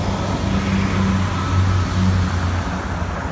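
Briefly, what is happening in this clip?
South Western Railway Class 159 diesel multiple unit passing close by under power, its underfloor Cummins diesel engines giving a deep drone.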